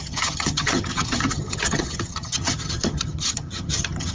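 Light, irregular clicks and taps of small hard plastic parts being handled, as the paper roll and printer parts of a small printer are lifted and fitted by hand.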